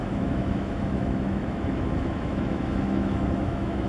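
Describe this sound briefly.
Low engine hum of a ship under way, a few steady low tones that swell and fade, over wind noise on the microphone.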